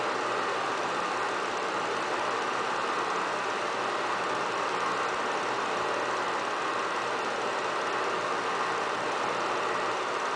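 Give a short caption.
Steady, unchanging mechanical running noise with a faint hum.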